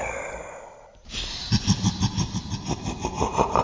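A breathy, sigh-like sound fades away, then about a second in a fast, even rhythmic chugging starts up at roughly five beats a second and keeps going.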